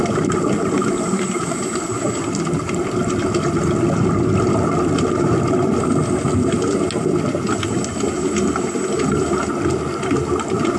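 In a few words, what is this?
scuba bubbles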